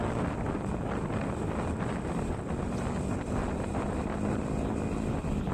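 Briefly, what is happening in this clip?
Wind buffeting the microphone of a moving vehicle, over a steady rumble of engine and road noise.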